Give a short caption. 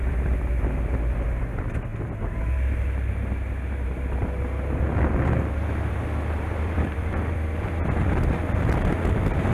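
Touring motorcycle riding through town, its engine rumbling under wind noise on the helmet microphone.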